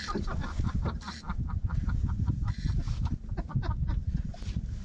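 Fishing reel clicking rapidly as it is wound in, about six clicks a second, over low rumbling handling noise.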